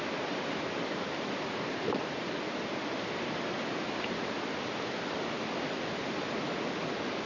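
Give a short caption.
Rushing mountain stream water, a steady, even rush.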